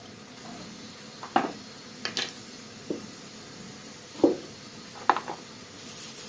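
Kitchen utensils and containers being handled on a table: about half a dozen light knocks and clinks spread over a few seconds, over quiet room tone.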